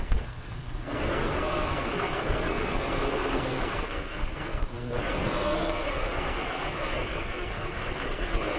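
Domestic sewing machine running at a steady stitching speed while stay-stitching a bodice neckline. It runs in two stretches with a brief stop about halfway, and a couple of sharp clicks come just before it starts.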